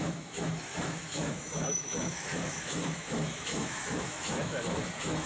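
DR class 35.10 steam locomotive 35 1097 (ex 23 1097), a two-cylinder 2-6-2, working slowly past with even exhaust chuffs between two and three a second. The chuffs sit over a constant hiss of steam escaping around its cylinders.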